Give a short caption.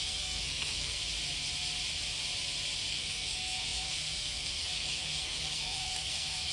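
Cicadas chorusing: a steady, unbroken high-pitched hiss from summer insects in the trees.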